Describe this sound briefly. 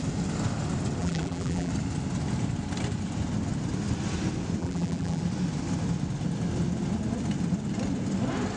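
Many motorcycle engines running together in a large group, with a steady low rumble and occasional rising and falling revs from individual bikes.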